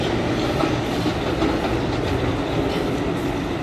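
R160 subway train pulling away, the rumble of its wheels on the rails fading gradually as it draws off.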